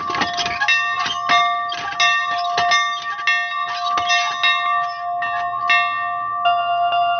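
A farm dinner bell in a yoke on a post, swung by its rope, clanging repeatedly at a bit under two strokes a second, each stroke ringing on over the next. The strokes stop about six seconds in.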